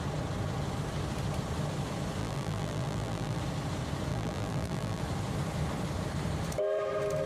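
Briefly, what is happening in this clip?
Steam locomotive BB18¼ 1079 sounding its chime whistle.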